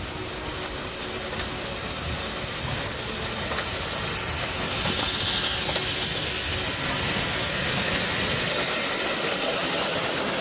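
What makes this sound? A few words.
steam locomotive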